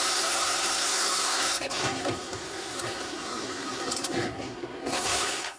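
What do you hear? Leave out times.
Citizen Cincom L12 VII CNC lathe running while it drills a small part, a steady hissing machine noise with a few steady whining tones.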